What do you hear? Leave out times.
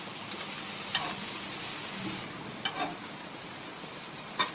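Egg frying in oil in an F4 Blue Diamond non-stick pan, a steady sizzle.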